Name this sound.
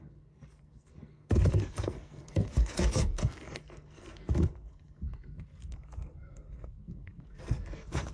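plastic packaging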